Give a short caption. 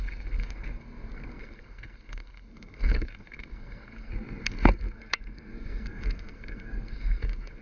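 Mountain bike running fast down a dirt trail: wind buffeting the microphone and tyre rumble on packed dirt, with the bike rattling and several sharp knocks as it hits bumps and jumps.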